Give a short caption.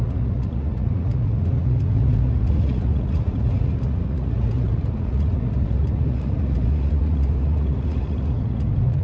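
Car interior road noise while driving: a steady low engine and tyre drone, its pitch shifting a few times.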